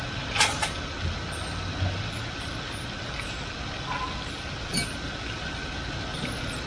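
Meat and tomatoes sizzling in oil in karahi woks over a charcoal fire, over a steady low rumble of street traffic. A couple of sharp metal clinks, about half a second in and about four and a half seconds in, from the ladle against a wok.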